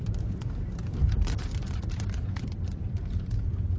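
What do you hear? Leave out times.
Inside a moving car in heavy rain: the steady low rumble of the car and its tyres on the wet road, with scattered clicks of raindrops hitting the windscreen.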